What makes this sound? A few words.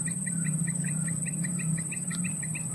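bird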